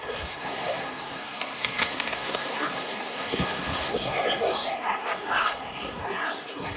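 Road racing bicycles passing close by, their tyres and drivetrains making a steady rush with short clicks, while roadside spectators' voices call out, strongest in the second half.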